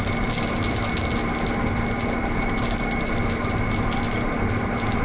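Hot cooking oil left in the frying pan crackling faintly and steadily in fine, irregular ticks, over a steady low hum.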